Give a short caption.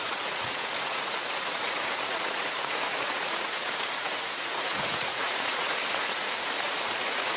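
Heavy downpour of rain falling onto open water: a steady, even hiss of countless drops.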